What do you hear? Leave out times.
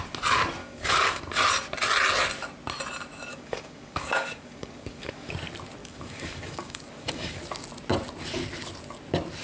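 Shaggy, sticky milk-bread dough being worked by hand on a bamboo cutting board.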